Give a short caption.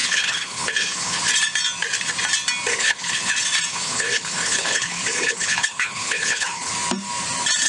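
Coal-fired live steam locomotive hissing steadily while being raised to steam, with scattered metallic clinks and knocks.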